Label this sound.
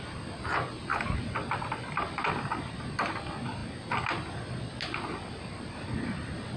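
drone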